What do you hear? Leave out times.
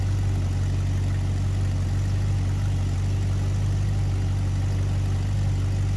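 Carbureted Mopar V8 idling steadily, with its vacuum advance plugged and its initial timing set at only about 1 degree, close to retarded, before the timing is advanced.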